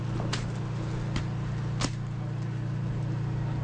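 Steady low hum of the fishing boat's idling outboard motor, with three sharp clicks or knocks about half a second, a second and a half, and two seconds in.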